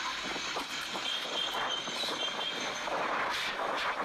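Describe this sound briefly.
Street noise from passing traffic.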